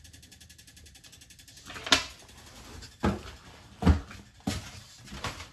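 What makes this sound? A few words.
footsteps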